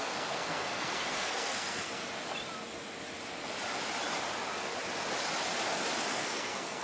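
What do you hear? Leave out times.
Small waves washing in to the shore.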